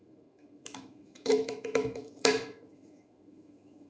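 Sharp hard-plastic clicks and knocks: the plastic globe bulbs of a fairy-light string being handled on a stone tabletop. One click comes about half a second in, a loud cluster follows between about one and two and a half seconds in, and fainter taps come near the end.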